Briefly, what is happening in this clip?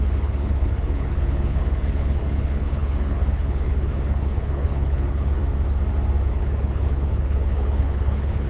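Agusta A109 helicopter idling on the ground: a steady low rumble with a constant hum that neither rises nor falls.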